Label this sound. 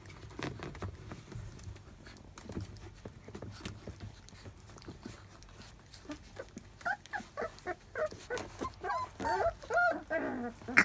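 puppy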